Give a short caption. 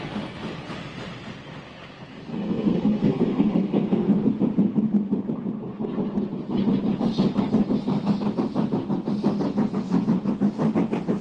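Steam locomotive running: a fast, even beat over a hiss of steam, growing louder.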